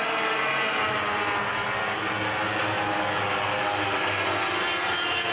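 Lightning sprint cars racing, their 1000cc factory-stock motorcycle engines running together in a steady, high-pitched drone.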